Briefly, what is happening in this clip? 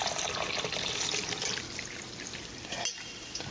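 Hot water poured from a kettle into a coffee mug, trickling and splashing.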